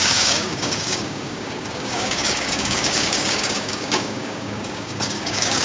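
Fully automatic single-wire chain link fence machine running: a continuous, dense, rapid mechanical clatter from its wire-forming and weaving mechanism, growing louder and hissier near the start and again near the end.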